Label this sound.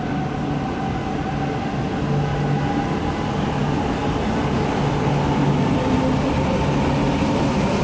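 bullet train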